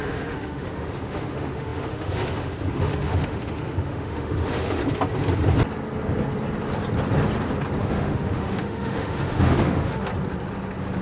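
Ford Cargo dump truck's diesel engine running as the truck drives slowly over a bumpy dirt road, heard from inside the cab. Every few seconds the body knocks and rattles as the unsprung rear tandem, which has no shock absorbers, bounces over the ruts.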